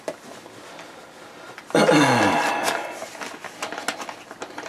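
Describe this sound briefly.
A parcel's packaging being opened by hand: paper or plastic crinkling and rustling.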